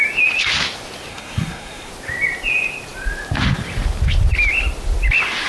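A pop-up camouflage hide being handled and set up, with a few knocks and a heavier low thudding rumble between about three and a half and five seconds in. Throughout, a small bird gives short twittering chirps.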